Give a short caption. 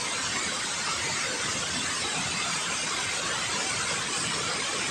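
Steady rush of water pouring down a concrete dam spillway into the river, a constant hiss that stays the same level throughout.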